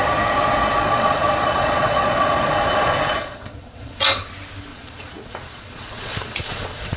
30 seconds of a toilet flushing and filling it's tank
bathroom, flush, household, toilet